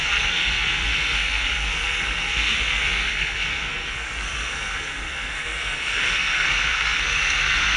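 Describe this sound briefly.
Wind rushing over a GoPro's microphone in paragliding flight.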